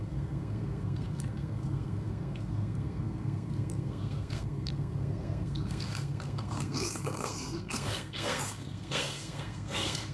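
Noodles being slurped and chewed close to the microphone, in repeated wet bursts from about halfway through, over a steady low hum. In the first half come a few light clicks of wooden chopsticks against the bowl.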